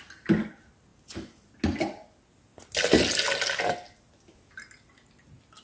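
Milk pouring and splashing into a blender jar over chopped bananas: a few short splashes, then one longer pour of about a second, two and a half seconds in.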